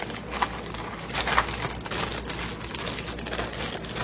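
Packaging and paper crinkling and rustling in the hands, with irregular crackles, as the next iron-on transfer is unwrapped and handled.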